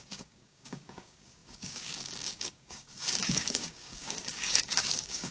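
Hands squishing and stretching sticky homemade slime with beads mixed in, giving faint, irregular crackling and rustling that picks up after the first second or so.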